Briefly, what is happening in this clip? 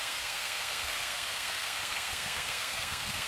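Fountain water pouring in a continuous curtain over the rim of a wide round basin into the pool below: a steady rushing splash.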